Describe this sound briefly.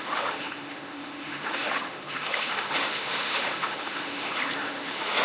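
Water splashing and sloshing as a swimmer hauls himself onto an Old Town Predator 13 plastic kayak and climbs back aboard after a capsize.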